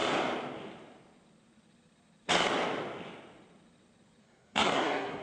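Rifle firing party firing a three-volley salute: three sharp, loud volleys about two and a half seconds apart, each ringing out for over a second. It is the honors salute for fallen soldiers that follows the final roll call.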